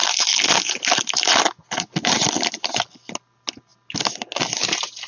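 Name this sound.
foil wrapper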